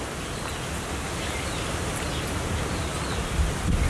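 Outdoor ambience: faint, scattered high chirps over a steady low rumble, with a couple of low bumps near the end.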